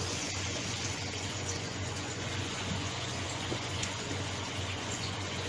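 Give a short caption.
Masala-coated slices frying in hot oil in a flat pan.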